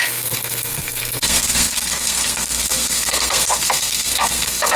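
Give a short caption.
Egg-dipped skewers of crab stick, ham and green vegetables sizzling as they fry in a nonstick frying pan.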